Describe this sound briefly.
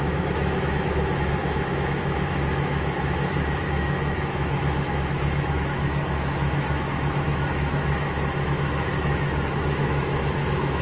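Charter fishing boat's engine running steadily at cruising speed, a low wavering throb under a rush of wind and water from the wake.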